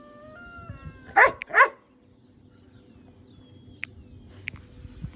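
Dogs at play: a high drawn-out whine held on flat notes that step in pitch, then two loud barks about half a second apart.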